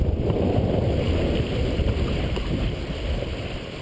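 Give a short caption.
Strong wind buffeting the microphone over the rush of water along the hull of a sailboat heeled under sail, rising and falling with brief lulls.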